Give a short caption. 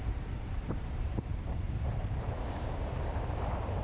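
Steady low rumble of a car's engine and road noise, heard from inside the cabin.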